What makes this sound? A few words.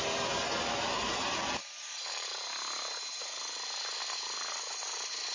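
vacuum cleaner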